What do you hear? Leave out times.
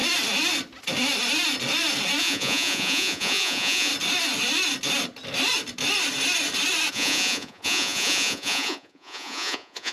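Electric drain-cleaning machine running to clear a grease-clogged kitchen sink drain line. It starts and stops in short runs.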